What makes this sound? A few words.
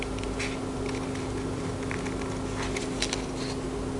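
scissors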